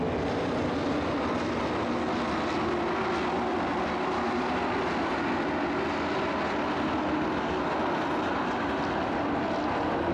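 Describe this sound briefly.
A field of dirt-track racing trucks running at speed around the oval, several engines heard together, their pitch rising and falling as they accelerate and lift.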